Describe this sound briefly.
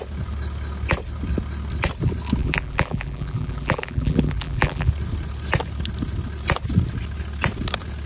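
Hammer blows breaking into a gold-bearing quartz vein in rock.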